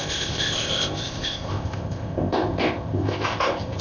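Electric hair clippers shearing a dog's fur around a facial abscess, a crisp rasping crackle that stops about one and a half seconds in. It is followed by several light clicks and clinks.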